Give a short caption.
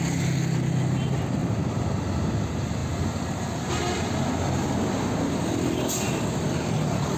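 Steady road traffic: a heavy car-carrier truck's engine running as it drives past, with motorcycles and cars going by.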